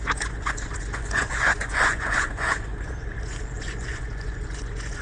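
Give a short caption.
Muddy water splashing and trickling from the open end of a black plastic water pipe as the first dirty water flushes through the line.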